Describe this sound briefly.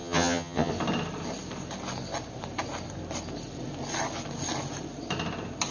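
Metal spatula scraping and clinking against a metal pan in irregular strokes while stirring spices into a coconut-milk gravy that is coming to the boil, over a low steady hiss from the bubbling gravy.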